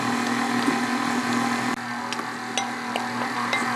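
KitchenAid Artisan stand mixer running at low speed, its flat beater turning through stiff cookie dough with a steady motor hum. Several light clicks and taps come in the second half.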